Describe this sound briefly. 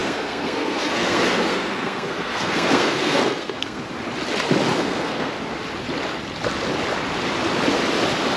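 Ocean surf.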